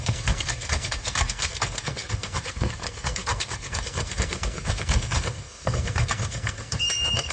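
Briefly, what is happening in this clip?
White wine sizzling and bubbling in a hot enamelled casserole pot while a wooden spoon scrapes the stuck, browned bits off the bottom: deglazing. Dense rapid crackling over a low rumble of scraping.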